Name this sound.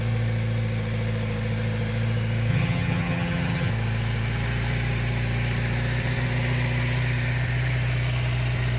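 motorcycle engine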